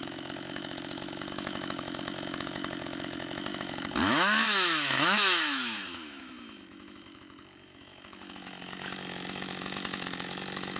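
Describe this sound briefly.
Husqvarna 560 XP two-stroke chainsaw cutting at full throttle.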